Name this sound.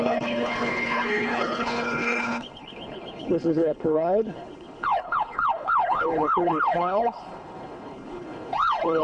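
siren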